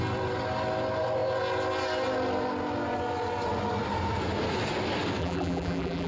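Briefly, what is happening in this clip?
Canadian Pacific ES44AC freight locomotive blowing its horn as the train approaches, in long blasts with two short breaks.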